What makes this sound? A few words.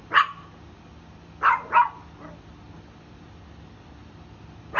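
dog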